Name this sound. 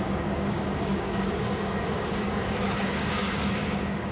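diesel locomotive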